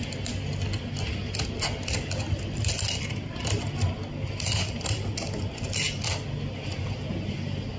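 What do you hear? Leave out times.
Small hard parts clicking and clacking as a pen-holder bracket and its thumbscrew are handled and fitted onto a pen plotter's carriage: scattered light ticks.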